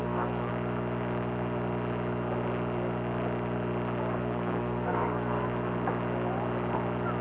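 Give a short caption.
Steady low hum made of several constant tones, with faint short chirps and squeaks over it.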